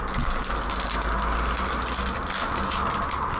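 A stack of trading cards being handled in its clear plastic wrap: scattered light clicks and crinkles of plastic and card.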